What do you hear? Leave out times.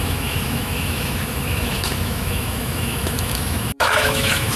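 Water poured from above into an aluminium pot of raw rice, splashing onto the grains to rinse them.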